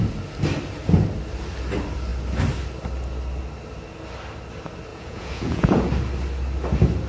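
Scattered light knocks and clicks over a low steady hum, with a quieter stretch in the middle.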